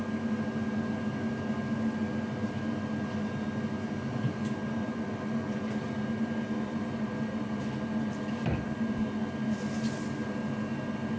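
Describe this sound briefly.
Water running steadily through a shower mixer, a continuous rush with a steady hum underneath.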